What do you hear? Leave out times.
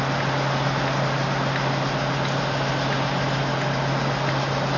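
BR Class 58 diesel-electric locomotive running light at slow speed, its Ruston V12 diesel engine giving a steady low drone.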